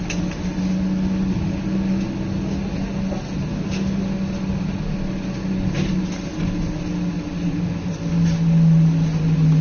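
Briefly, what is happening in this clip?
Pesa Fokstrot (71-414) tram heard from inside while running between stops: a steady rumble of the car on the rails.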